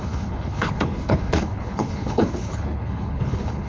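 Heavy-gauge jumper cables being untied and uncoiled by hand: a quick run of about six sharp clicks and knocks in the first two and a half seconds, then quieter handling.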